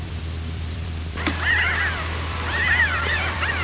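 A steady low hum, joined about one and a half seconds in by birds chirping in short, repeated rising-and-falling notes.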